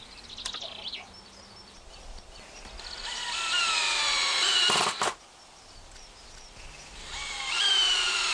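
Cordless drill driving wood screws up through the supports into the tabletop planks, in two runs of a couple of seconds each, the motor stopping abruptly at the end of each.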